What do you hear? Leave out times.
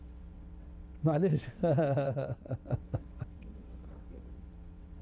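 Steady electrical mains hum.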